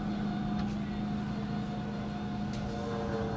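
A steady engine hum at an even pitch. In the second half a fainter second engine note comes in and glides slightly down.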